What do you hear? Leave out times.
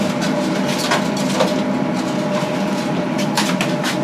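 Food-truck kitchen during service: a steady machine hum under scattered clatter and knocks of utensils and pans.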